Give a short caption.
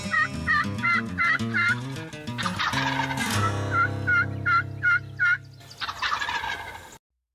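Wild turkeys calling: gobbles, and two runs of about five quick, evenly spaced hen yelps.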